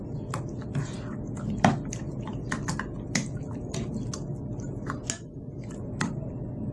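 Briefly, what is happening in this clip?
Metal spoon clinking and scraping against a bowl while stirring raw chicken pieces in egg and seasoning: irregular light clicks.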